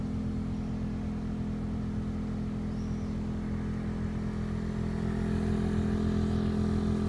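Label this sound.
blower motor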